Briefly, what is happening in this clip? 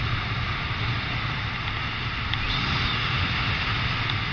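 Steady rush of wind over a helmet camera's microphone while flying under an open parachute canopy.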